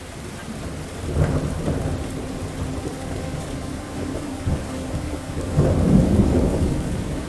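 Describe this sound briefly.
Steady rain with thunder.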